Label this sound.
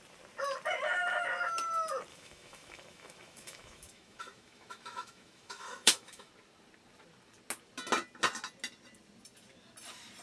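rooster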